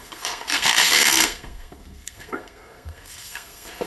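Handling noise as a fabric shooting bag is pushed and fitted onto a rail on a wooden two-by-four. A loud scraping rub comes about a second in, then quieter fumbling with a couple of light knocks.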